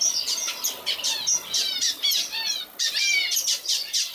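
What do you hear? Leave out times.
A mixed flock of small aviary finches and waxbills chirping and calling in rapid, high, repeated notes.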